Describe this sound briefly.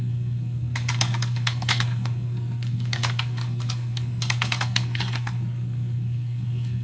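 Computer keyboard typing in several short bursts of keystrokes, over a steady low hum.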